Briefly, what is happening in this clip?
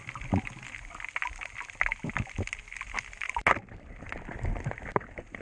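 Muffled gurgling and sloshing water heard through an underwater camera housing, with frequent knocks and bumps.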